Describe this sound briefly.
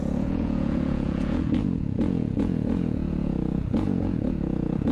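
2019 Honda CRF450R dirt bike's single-cylinder four-stroke engine pulling under load up a snowy hill climb, its revs rising and falling with the throttle. Scattered clattering knocks run through it.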